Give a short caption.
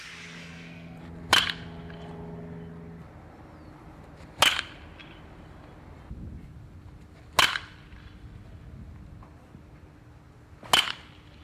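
Baseball bat striking pitched balls in batting practice.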